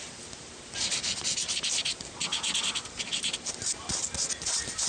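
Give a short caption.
Felt-tip marker scribbling back and forth on paper. It starts with a couple of soft taps.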